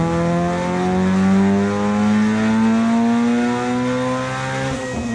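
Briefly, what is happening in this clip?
Turbocharged 1999 Honda Civic Si's four-cylinder engine in a dyno pull under load, its note climbing steadily through the revs.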